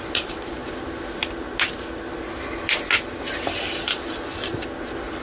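Rubber bands being worked off a rolled diamond painting canvas: a handful of short sharp snaps and clicks scattered over faint handling noise, the two loudest close together a little past the middle.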